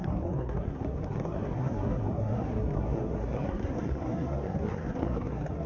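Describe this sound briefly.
Folkrace (jokamiesluokka) car's engine run hard at racing speed, heard from a camera mounted on the outside of the car, with wind on the microphone.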